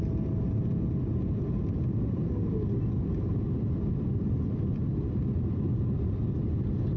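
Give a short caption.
Cabin noise of a Boeing 777-300ER landing, from its GE90 engines and the airflow: a loud, steady rumble.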